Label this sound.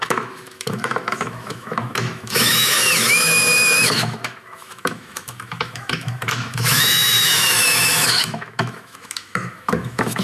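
power drill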